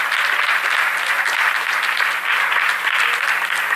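A congregation applauding, faint and even throughout.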